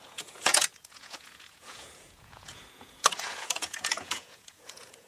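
Irregular clicks and clunks of hard parts being handled as an agricultural spray drone is worked on its wheeled stand, with two sharper knocks about half a second in and about three seconds in, the second followed by a quick run of smaller clicks.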